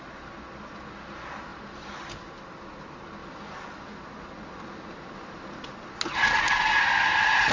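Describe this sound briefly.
Steady road and engine noise inside a moving car.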